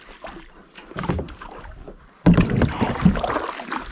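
Water splashing and knocks around a plastic sit-on-top fishing kayak while a hooked fish pulls on the rod, quiet at first and then suddenly much louder about two and a half seconds in.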